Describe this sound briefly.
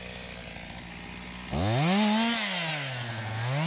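Stihl two-stroke chainsaw sawing wood.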